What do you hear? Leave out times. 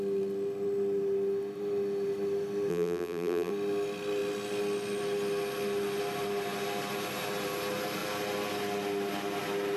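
Claas Jaguar 950 forage harvester at work chopping grass and blowing it into a wagon: a loud, steady machine whine over the engine drone.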